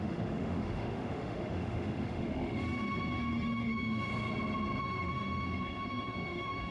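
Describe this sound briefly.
Six-car Queensland Rail SMU 260 electric multiple unit pulling into the platform and slowing to a stop.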